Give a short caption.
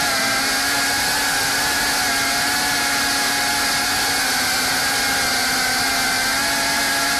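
Small FPV cinewhoop drone's brushless motors and ducted propellers hovering: a steady, loud whine that holds a nearly constant pitch with slight wavers.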